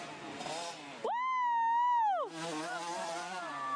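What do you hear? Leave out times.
Small youth dirt bike engine revving up and down as it rides along a dirt trail.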